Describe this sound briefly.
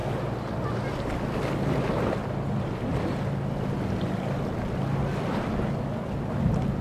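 Outboard-powered boats running at speed through choppy water: a steady engine drone under the rush of hull spray and wake, with wind buffeting the microphone.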